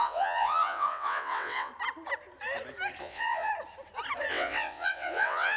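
Several women talking over one another and laughing, with high chatter and snickers close to the microphone.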